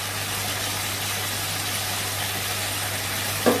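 Diced bottle gourd frying in a steel wok, a steady low sizzle with a constant low hum under it.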